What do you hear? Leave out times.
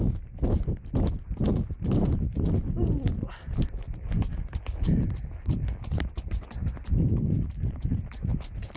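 A horse's hoofbeats on a gravel forest track at a gallop, heard from the saddle.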